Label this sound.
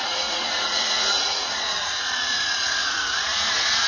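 miter saw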